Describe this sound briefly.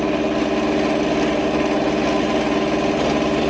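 Lathe spinning an angled milling cutter while it mills a V-slot in a float lock vise jaw fed across on the cross slide. The cut has a steady chatter because the work is not held as rigidly as on a milling machine.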